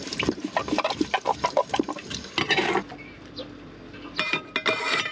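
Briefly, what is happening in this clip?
Dishes being washed in a small sink: running water and splashing, with chopsticks, wooden spoons and a metal bowl clattering against a stainless steel pot.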